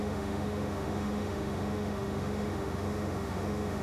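LS MT342 compact tractor's diesel engine running steadily while the front loader with pallet forks is lowered.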